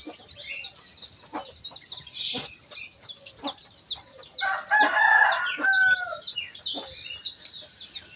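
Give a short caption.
Birds chirping in short calls throughout over a faint steady high tone.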